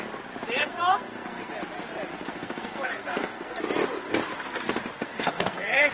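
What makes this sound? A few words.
motorcycle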